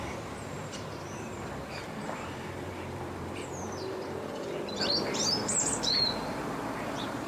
Blackbird possibly
I didn't see which bird this was as I was recording a video and kept the clip for this audio. I have cut the volume of a passing car. The bird singing maybe a blackbird, possibly blue tit, robin comes to mind or a starling which do imitate other birds.
off-video, March, morning, rural-garden, field-recording, South-Yorkshire